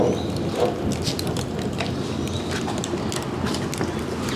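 Coconut-shell fire crackling faintly, with scattered small pops and ticks over a low hiss.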